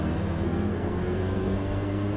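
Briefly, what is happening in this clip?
Motorcycle engine under way with wind rush, heard from the rider's helmet.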